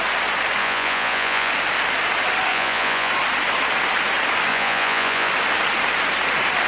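A large arena crowd applauding steadily.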